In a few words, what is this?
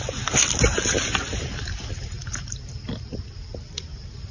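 leaf litter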